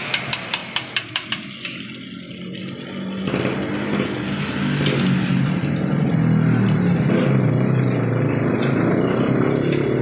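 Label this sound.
spatula and strainer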